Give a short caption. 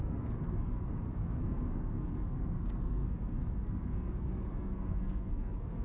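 Cabin sound of a 2001 Honda Capa 1.5 with a CVT automatic on the move: a steady hum from the small four-cylinder engine mixed with road and tyre rumble.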